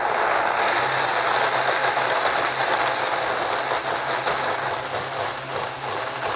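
Countertop blender running at full speed, pureeing chopped peppers, carrots and garlic in vinegar. The motor kicks in abruptly and runs steadily with a low hum under a dense whirring churn, easing off a little near the end.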